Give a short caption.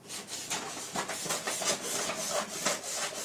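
Sheets of paper rustling and crackling as they are handled and shuffled, a continuous rubbing rustle with many small sharp crinkles.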